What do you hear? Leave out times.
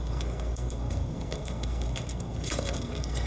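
Origami paper being creased, tucked and handled close to the microphone: scattered small crinkles, crackles and taps of paper under the fingers over a low steady hum.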